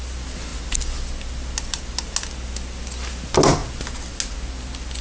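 Light clicks and taps of jewelry pliers and copper chain being handled while a jump ring is opened and a charm attached, with one sharper click about two-thirds of the way through.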